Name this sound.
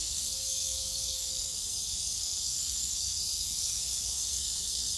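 cicada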